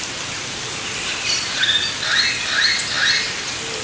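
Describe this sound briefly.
Birds calling and chirping over the steady hiss of light rain.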